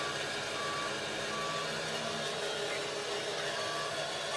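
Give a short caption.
Mantis 6010 crawler crane running and tracking, its travel alarm beeping steadily over the engine.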